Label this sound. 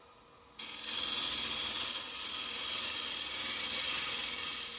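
wood lathe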